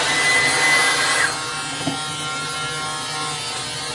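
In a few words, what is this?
blow dryer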